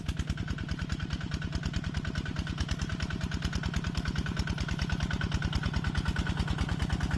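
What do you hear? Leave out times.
Tractor engine running with an even, pulsing beat.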